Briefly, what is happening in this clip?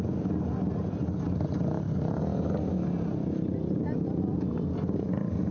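Motorcycle engines running steadily at idle, with people talking over them.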